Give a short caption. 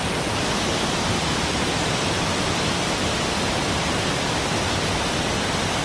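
Steady rush of water spilling over a low weir into a shallow stream.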